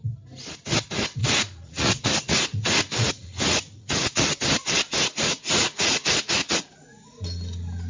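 Compressed-air blow gun blowing out small carburetor parts in rapid short blasts, about three or four a second, to clear blocked passages. A steady low hum starts near the end.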